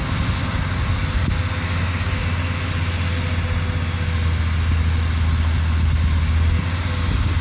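Rosenbauer LF 20 fire engine's diesel engine running steadily while it drives the fire pump in pump-and-roll operation, with the hiss of its water spray over the low drone. A sharp knock comes about a second in, with a few fainter ones later.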